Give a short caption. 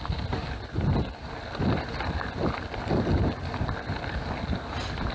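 Mountain bike rolling over a gravel track: tyre crunch and knocks and rattles of the bike over bumps, with wind on the microphone.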